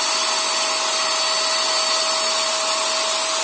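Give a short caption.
Electric paint spray machine running.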